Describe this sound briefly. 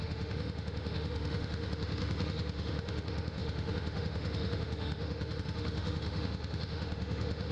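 Yamaha XJ6's inline-four engine idling steadily through a de-baffled exhaust.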